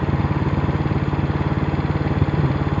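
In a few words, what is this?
engine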